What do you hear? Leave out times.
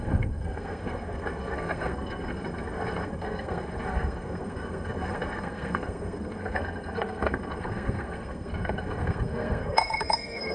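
A bicycle rolls along a paved path and footbridge with a steady rumble and frequent small rattles from the frame and handlebar mount.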